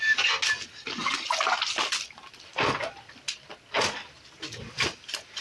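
Small wood fire crackling, with a few sharper pops in the second half.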